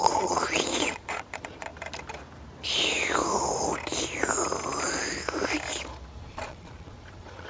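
A person making breathy, whooshing vacuum-cleaner noises with the mouth for the Noo-Noo toy vacuum as it 'cleans up', in two long sweeps, with light clicks of the plastic toy being handled between them.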